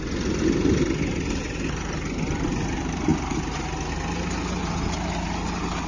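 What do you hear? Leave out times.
Tractor diesel engine running steadily under load while pulling a three-bottom mouldboard plough through dry, cloddy soil.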